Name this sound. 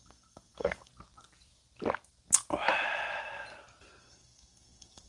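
swallowing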